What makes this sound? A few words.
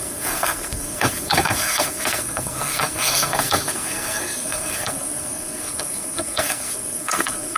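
clicks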